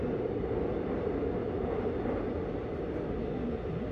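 AREX Airport Railroad commuter train running through a tunnel, heard from inside the car: a steady rumble and wheel-on-rail noise with a strong hum running through it. It drops a little in level about two-thirds of the way in.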